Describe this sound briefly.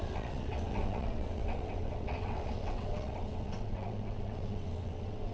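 Ship-to-shore gantry crane's electric drives heard from the operator's cab: a steady low hum.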